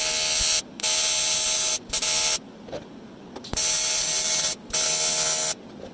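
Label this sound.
welding arc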